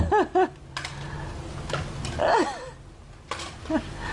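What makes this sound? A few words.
voice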